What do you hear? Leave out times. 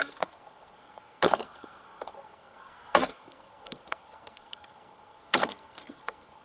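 A cKc Voyager large chopping knife striking thin wooden strips laid on a chopping block with light wrist chops.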